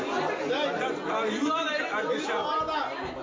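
Only speech: men's voices talking, at times over one another, in a room.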